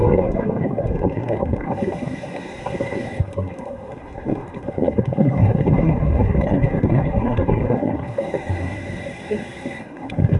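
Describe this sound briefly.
Scuba diver breathing through a regulator underwater.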